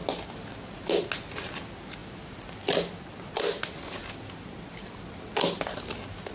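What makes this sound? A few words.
slime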